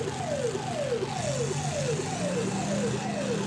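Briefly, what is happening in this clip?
Demolition derby car engines running.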